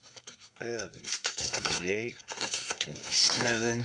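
A low man's voice humming or murmuring without clear words, in two stretches, with the rustle and clicks of binder pages in plastic sleeves being turned.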